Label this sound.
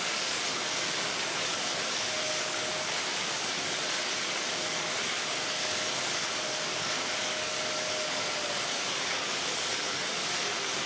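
factory machinery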